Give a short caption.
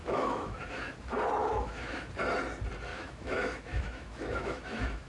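A man breathing hard while doing jumping jacks.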